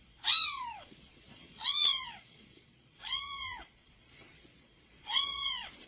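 Cat meowing four times in a row, each meow rising then falling in pitch.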